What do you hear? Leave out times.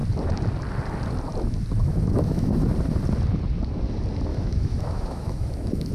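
Wind buffeting a moving action camera's microphone together with the rider's edges scraping over packed snow.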